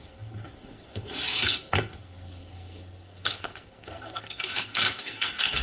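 Hands handling a plastic filament-welding clamp and its 3D-printed fixture: a soft rubbing sound about half a second in, then scattered light clicks and taps, several near the end.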